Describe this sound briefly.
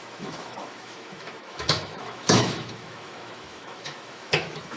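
Scattered knocks and clicks of a reptile tank and its fittings being handled and opened.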